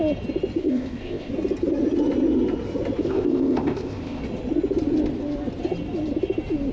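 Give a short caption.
Domestic pigeons cooing over and over.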